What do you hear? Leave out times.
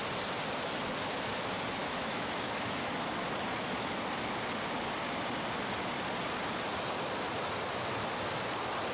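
A mountain stream's falls cascading over boulders: a loud, steady rush of water that never lets up.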